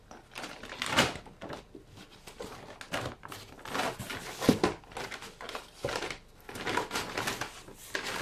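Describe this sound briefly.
Folding food delivery bag being handled and opened out: its stiff PVC-coated shell and foil-lined insulated panels rustle and crinkle in irregular bursts, with a few sharp clicks.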